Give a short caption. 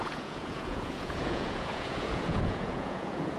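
Small waves washing and breaking over shoreline rocks, swelling a few times, with wind buffeting the microphone.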